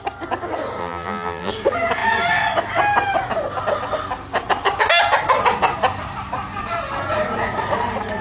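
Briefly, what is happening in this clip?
Gamefowl roosters crowing and hens clucking, with dense overlapping calls in the first part. The sound cuts off abruptly a few times.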